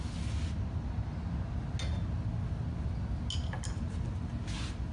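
Sharp metallic clinks, one about two seconds in and a quick pair about a second and a half later, as a hand tool and hands work on the stepped belt pulleys atop a Millrite milling machine head, over a steady low hum.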